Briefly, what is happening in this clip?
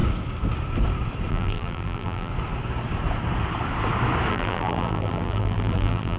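Wind buffeting the microphone of a camera carried on a moving bicycle, a steady low rumble.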